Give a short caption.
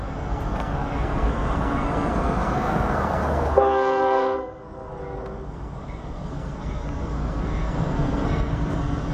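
Union Pacific diesel freight locomotive sounding its multi-note air horn in the long, long, short, long pattern of the standard grade-crossing signal. Between the blasts the locomotives' diesel engines and the rolling train give a steady low rumble that grows as the train approaches.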